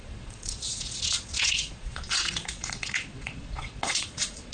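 Plastic piping bag crinkling and crackling as it is squeezed and twisted by hand, a run of irregular sharp crackles.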